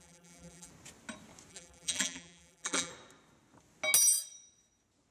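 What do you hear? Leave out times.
Steel parts clinking and clattering as a machine vise is loosened and a mild steel sleeve is lifted out of its jaws.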